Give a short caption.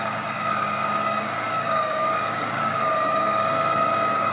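Truck's Cummins 6.7L diesel running steadily at idle while the boom hydraulics operate, with a steady high whine over the engine hum.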